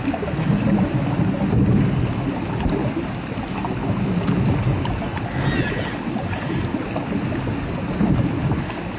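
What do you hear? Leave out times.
Shallow stream trickling over rocks, with the electric motor and gears of an RGT 86100 RC rock crawler whirring in uneven spells as it crawls over the rocks.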